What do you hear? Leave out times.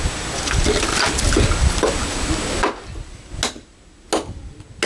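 A heavy, hand-forged Big Bear chopping knife, about 3/16 inch thick with a 9 to 10 inch blade, striking into a piece of firewood again and again.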